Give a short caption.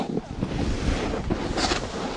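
Wind rushing over the camera microphone and a Capita Spring Break Slush Slasher snowboard's edges scraping across packed, chopped snow, swelling in repeated surges as it carves turn after turn.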